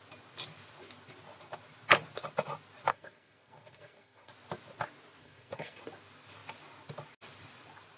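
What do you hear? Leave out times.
Scattered small metal clicks and clinks from hands working the Proxxon PD 250/e lathe's three-jaw chuck, its jaws being changed and the chuck turned by hand.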